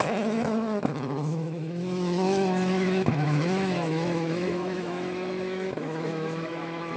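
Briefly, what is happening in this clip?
Citroën C4 rally car's engine held at high revs as it drives away along a gravel stage.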